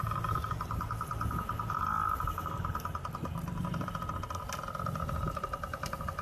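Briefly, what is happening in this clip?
Small mini dirt bike engines, a Yamaha and a Honda CRF50, running as the bikes ride.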